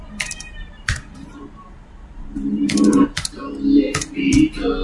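A few scattered computer keyboard keystrokes, single sharp clicks spaced about half a second to a second apart, with a faint low background murmur coming in about halfway through.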